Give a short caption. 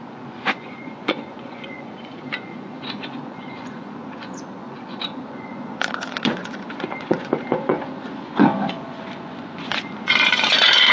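Steel lug nuts being taken off a wheel's studs and set down on asphalt, giving scattered light metal clinks and clicks.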